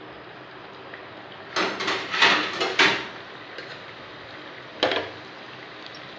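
Rice-flour puri deep-frying in hot oil, a steady sizzle of bubbling oil. A quick run of loud clattering knocks about two seconds in, lasting about a second, and a single knock about five seconds in.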